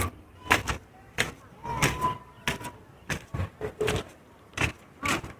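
Irregular sharp clicks and taps, two or three a second, with a faint thin tone heard briefly twice.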